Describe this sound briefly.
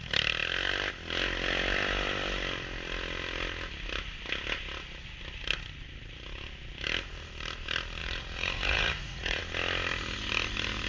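A utility ATV's engine runs steadily at trail speed.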